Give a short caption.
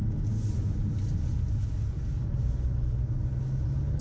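A car driving, heard from inside the cabin: a steady low engine and road rumble, with the engine note rising and falling with the throttle.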